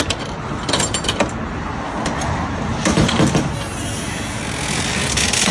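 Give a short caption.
Rear ramp door of a 2022 Torque T26 toy hauler being unlatched and lowered.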